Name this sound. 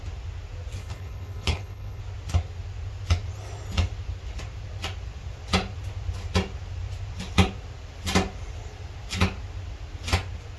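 hands shaping putty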